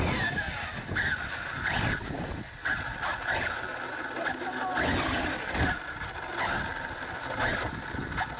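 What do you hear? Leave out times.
Onboard sound of an Arrma Fireteam 6S RC truck driving hard: the whine of its 2050Kv brushless motor rises and falls through repeated bursts of throttle, over drivetrain and tyre noise.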